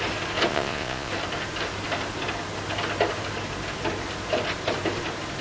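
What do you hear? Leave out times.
Rain falling, an even hiss with irregular drops ticking sharply close by, over a steady low hum.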